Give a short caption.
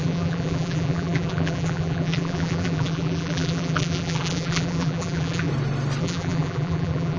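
Steady low drone of an idling diesel train engine, with faint scattered clicks and knocks over it.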